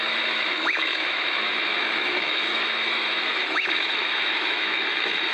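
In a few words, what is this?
radio static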